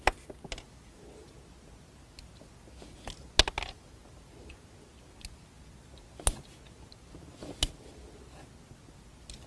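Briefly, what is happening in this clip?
Red plastic shipping plugs being prised out of the hose ports of a Chrysler Crossfire convertible-top hydraulic pump's aluminum block with a screwdriver, giving irregular sharp clicks and pops.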